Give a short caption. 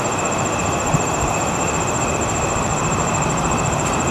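Night outdoor ambience.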